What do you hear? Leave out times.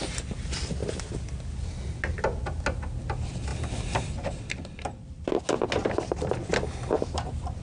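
Phillips screwdriver turning out the screws that hold a refrigerator's plastic base grille: scattered small clicks and scrapes.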